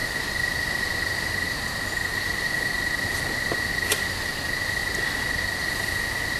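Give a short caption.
Crickets chirping in a steady, unbroken high-pitched trill: the last of the summer crickets.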